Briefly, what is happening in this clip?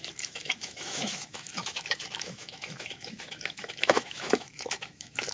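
A dog eating chicken, lentils, rice and wheat puffs from a bowl: irregular crunching and chewing, with sharp clicks scattered throughout.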